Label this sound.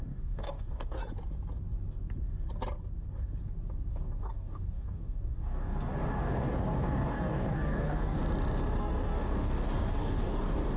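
truck engine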